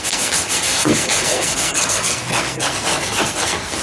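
Felt-tip marker pens scratching and rubbing across paper in quick repeated strokes as they draw.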